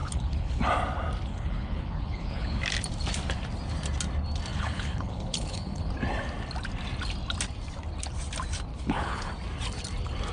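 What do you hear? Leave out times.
Shallow muddy water sloshing and dripping as hands work in it, with many sharp clicks and snaps of sticks.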